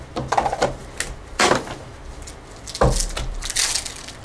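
Cardboard box tray and foil trading-card packs being handled on a table: scattered taps and clicks, a sharp snap about one and a half seconds in, a dull thud about three seconds in, and foil wrapper crinkling near the end.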